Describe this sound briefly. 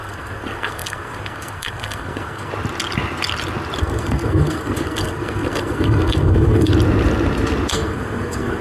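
Close-miked eating of fried chicken wings: biting, chewing and pulling meat off the bone, heard as many small wet clicks and crunches.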